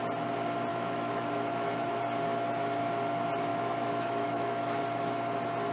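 Soda vending machine's refrigeration compressor running, a steady hum with a high whine on top. The machine is cooling a warm cabinet down from 91°F.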